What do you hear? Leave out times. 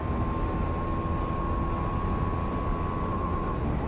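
KTM Duke 390's single-cylinder engine at high revs through an Akrapovic exhaust, in top gear at around 150 km/h, its note climbing slowly as the bike gains speed.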